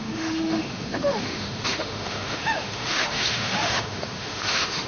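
Infant long-tailed macaque giving several short, arching squeaks, with rustling of grass and dry leaves as it scampers about.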